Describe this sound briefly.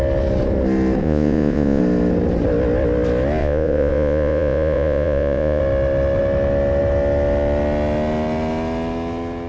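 Motorcycle engine at high, steady revs.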